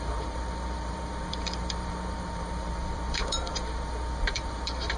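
Light metallic clicks and taps from the steel bolt and extractor pin of a Smith & Wesson M&P15 Sport AR-15 being worked with a small screwdriver to push out the extractor pin. A few soft clicks come about two seconds in, a sharper cluster around three and a half seconds, and several more near the end, over a faint steady hum.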